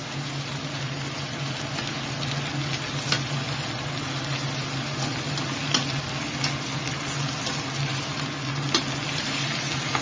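Pork chops sizzling in butter and water in a frying pan, a steady hiss broken by a few sharp clicks, with a low steady hum underneath.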